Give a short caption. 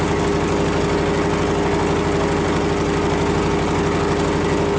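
Lisunov Li-2's Shvetsov ASh-62IR nine-cylinder radial engine running steadily on the ground, with its propeller turning.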